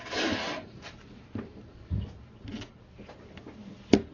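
Gloved hands handling a motorcycle carburetor bank on a table: a rustling scrape near the start, a few soft knocks with a low thud about two seconds in as the bank is turned and set down, and one sharp metallic click near the end.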